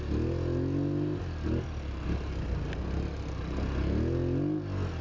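Polaris Sportsman XP 1000 S ATV's twin-cylinder engine running under way, its pitch rising twice as the throttle opens and dropping off briefly about four and a half seconds in.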